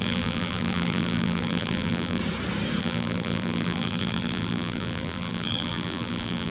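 Steady outdoor background noise with a low rumble, and a faint short high chirp about five and a half seconds in.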